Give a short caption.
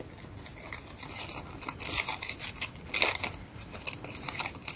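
Small craft scissors cutting tissue paper.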